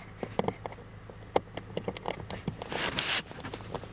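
Screwdriver engaging and turning a Torx self-tapping screw in a plastic footwell trim cover: a run of small irregular clicks and scrapes of metal on plastic, with a brief louder scrape about three seconds in.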